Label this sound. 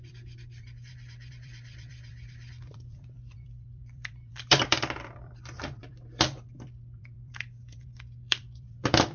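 marker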